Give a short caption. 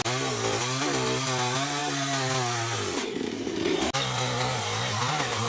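Two-stroke chainsaw cutting into a wooden block, its engine pitch wavering up and down as the chain bites and the throttle is worked.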